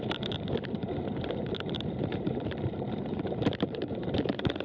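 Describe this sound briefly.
Wind rushing over the microphone, with constant rattling and knocking from a cyclocross bike being ridden over rough, bumpy ground.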